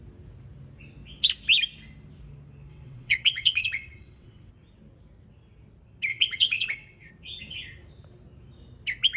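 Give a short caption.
Red-whiskered bulbul singing.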